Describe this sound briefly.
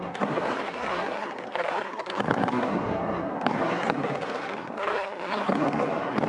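Aerial fireworks display: shell bursts going off one after another in a dense, unbroken barrage of bangs that overlap into a continuous din.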